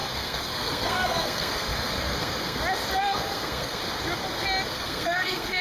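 Water splashing and churning as water polo players swim across a pool, a steady wash of noise. Short faint calls of voices come through it now and then.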